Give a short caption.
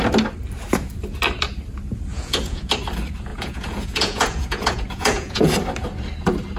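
A hand screwdriver backing out the sheet-metal front-cover screws of an ABB VD4 vacuum circuit breaker, with scattered, irregular small clicks and metallic taps.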